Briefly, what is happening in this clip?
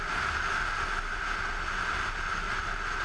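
Kawasaki Ninja 250 motorcycle riding at speed, heard from a helmet-mounted camera: heavy wind rush over the helmet with the parallel-twin engine running underneath.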